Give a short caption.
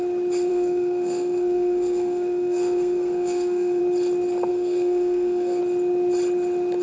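A steady hum at one unchanging pitch, with faint, evenly spaced ticks above it.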